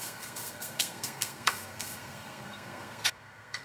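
Hands brushing and slapping together to knock off potting soil: a quick, irregular run of short slaps and taps, ending with a louder tap about three seconds in.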